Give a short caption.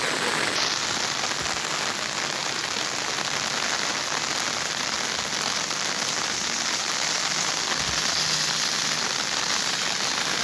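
Steady rain falling, a continuous even hiss with no let-up.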